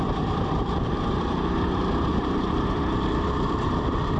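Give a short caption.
Rental go-kart engine running at speed, its pitch rising and falling as the kart speeds up and slows through the corners.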